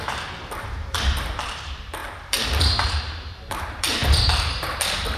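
Table tennis rally: the ball clicks sharply off the bats and the table in a quick, irregular series of hits, with dull low thumps among them.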